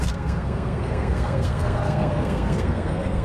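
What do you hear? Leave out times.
A steady low engine rumble, with people talking in the background.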